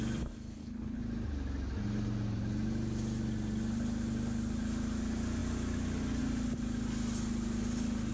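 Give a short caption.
ATV engine running steadily under throttle as the quad is ridden along a dirt trail, its pitch rising and falling a little with the throttle.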